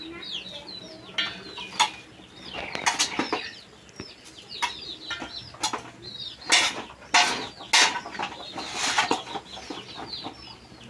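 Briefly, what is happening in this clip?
Fresh okra being cut with a small knife and the pieces dropped into an aluminium pot: a scattered series of sharp clicks and taps. Bird calls sound faintly in the background.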